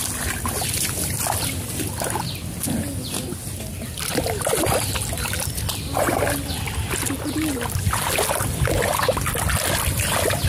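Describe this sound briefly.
Water sloshing and splashing in a shallow muddy puddle as a barefoot person wades and gropes through it with their hands for catfish.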